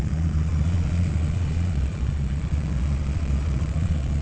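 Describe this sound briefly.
Motorcycle engines running steadily at low parade speed, a continuous low rumble from the touring bike carrying the camera and the bikes around it, with wind rushing over the microphone.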